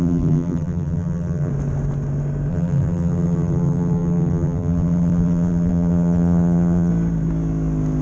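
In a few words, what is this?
motorcycle engine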